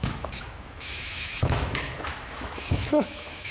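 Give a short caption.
Trial bike and football on an indoor artificial-turf pitch: a few sharp thuds as the bike's wheels land and the ball is struck into the goal, with short voices between them, in a large hall.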